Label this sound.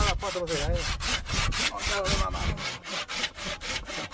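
hand saw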